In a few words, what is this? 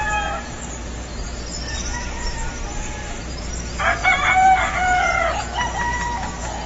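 rooster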